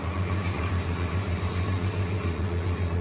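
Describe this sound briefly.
Wood chipper's engine running steadily at a constant speed, with a strong even hum.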